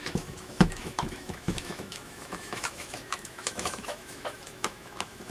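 Laces being pulled and tightened through the eyelets of leather Grinders boots being put on, with faint irregular clicks and rustles. One sharper knock comes about a second in.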